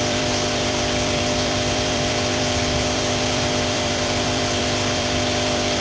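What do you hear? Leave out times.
Steady machine hum with a hiss, made up of several fixed tones that hold unchanged at a constant level.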